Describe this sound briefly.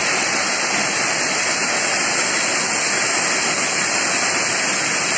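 Shallow river water running over and around rocks: a steady, even rush of flowing water.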